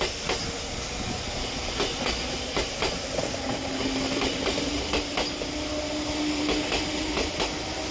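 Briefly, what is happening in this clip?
A JR 251-series Super View Odoriko electric multiple-unit limited express pulling out and gathering speed. Its wheels click over the rail joints in repeated close pairs, and a motor tone rises in pitch as it accelerates.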